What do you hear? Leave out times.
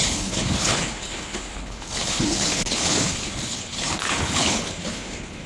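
Large cardboard box being opened by hand: its flaps and sheets scraping, flexing and rustling in irregular bursts.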